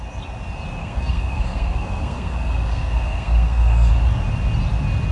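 Level crossing warning alarm sounding a steady, high warbling tone, over the low rumble of an approaching Class 158 diesel multiple unit that grows louder. A few faint bird chirps.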